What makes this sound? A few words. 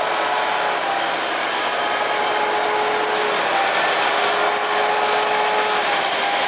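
freight train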